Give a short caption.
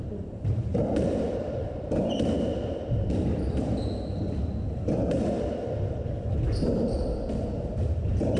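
Squash57 (racketball) rally: the ball repeatedly struck by rackets and thudding off the court walls, with short squeaks of shoes on the wooden court floor.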